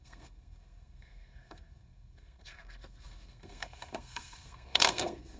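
Sheets of 12x12 patterned scrapbook paper rustling and sliding over one another as they are sorted, with soft rubbing throughout and a loud, short swish of paper about five seconds in.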